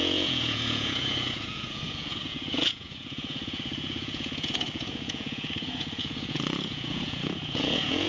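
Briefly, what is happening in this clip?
Off-road enduro motorcycle engine running hard on a rough dirt trail, its revs rising and falling over and over, with frequent sharp knocks and clatter from the bike and the ground.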